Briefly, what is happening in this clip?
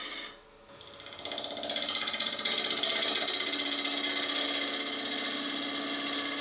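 A turning gouge cutting a spinning manzanita burl on a wood lathe.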